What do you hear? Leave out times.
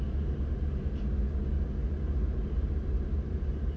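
Steady low rumble of a car on the move: road and engine noise, unchanging throughout.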